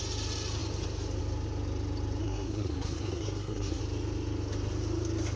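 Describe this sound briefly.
Fendt tractor's engine running steadily under load while pulling a harrow, heard from inside the cab.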